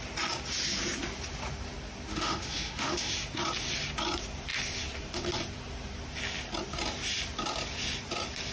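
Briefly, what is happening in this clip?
Scissors cutting along a sheet of pattern paper: a run of short, irregular snips, with the paper rustling as it is turned.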